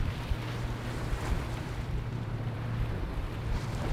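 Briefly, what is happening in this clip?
Steady low drone of a watercraft engine running, over splashing water and wind buffeting the microphone.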